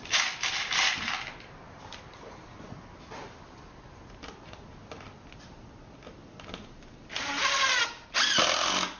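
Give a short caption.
Cordless DeWalt impact driver driving screws into the plywood sled, in two bursts.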